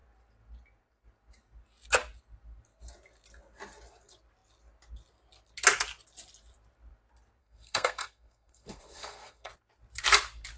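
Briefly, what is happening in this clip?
Crab shells cracking as the backs are popped off live crabs.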